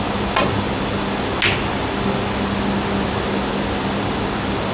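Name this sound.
snooker balls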